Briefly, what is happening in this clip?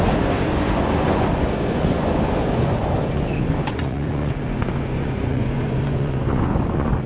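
2016 Polaris Sportsman 570 ATV's single-cylinder engine running under way, its pitch rising and falling with the throttle.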